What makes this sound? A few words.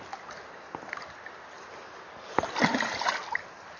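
fish splash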